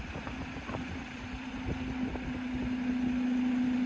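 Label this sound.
garbage truck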